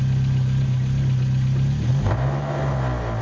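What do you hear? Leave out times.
Formula Ford single-seater's engine running at low revs as the car creeps along.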